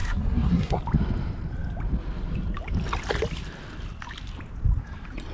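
Shallow river water splashing and sloshing around someone wading, with a steady low rumble underneath and a few small clicks.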